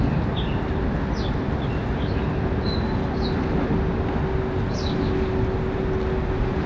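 Pier ambience: a steady low background rumble with short, high bird chirps scattered throughout, and a steady hum coming in about half a second in.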